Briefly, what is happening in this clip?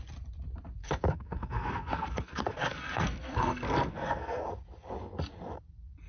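Dry cat biscuits being topped up.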